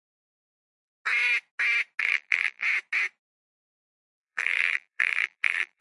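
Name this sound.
duck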